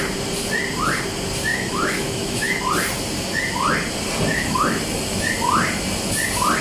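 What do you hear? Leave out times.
Automatic paper sheet stacker running.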